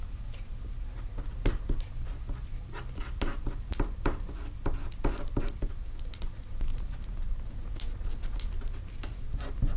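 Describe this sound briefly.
A thin wooden stick stirring two-part epoxy adhesive on a sheet of card, making irregular small clicks and scratches.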